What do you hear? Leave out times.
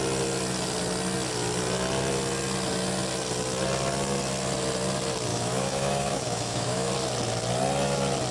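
Gas string trimmer spinning .080 line runs at full throttle through thick, tall grass along a border. Its pitch wavers as the grass loads the line.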